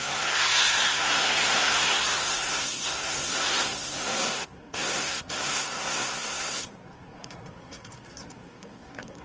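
Airbrush spraying paint: a steady hiss of air, broken twice by short pauses around four and a half seconds in, then cut off about six and a half seconds in.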